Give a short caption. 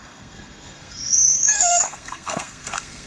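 A dog whining in high-pitched calls.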